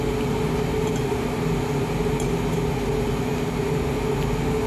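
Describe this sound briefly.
Steady whirring hum of a running fan-driven machine, such as a room air conditioner, with a low tone held in it. A couple of faint light clicks sound over it.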